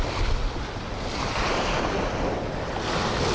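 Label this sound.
ocean waves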